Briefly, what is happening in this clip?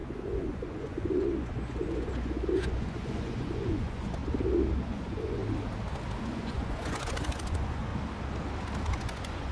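Feral rock pigeons cooing: many overlapping low, rolling coos, coming thick and fast through most of the stretch, over a steady background hiss.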